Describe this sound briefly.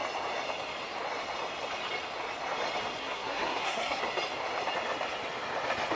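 Freight train of container wagons hauled by a JR Freight EF210 electric locomotive passing at close range: steel wheels rolling and clacking over rail joints in a steady run of clatter.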